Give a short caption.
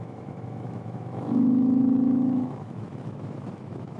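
V-twin cruiser motorcycle engine running on the road, its pitch rising and easing with the throttle.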